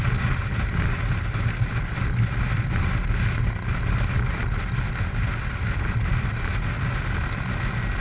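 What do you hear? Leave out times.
Motorcycle riding at a steady road speed: a constant low engine drone under steady wind rush, heard from on the bike behind its windshield.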